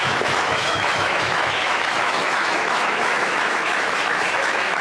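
Audience applauding, a steady dense patter of many hands clapping at the close of a speech.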